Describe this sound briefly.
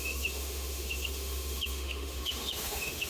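Young chicks, about two and a half weeks old, peeping.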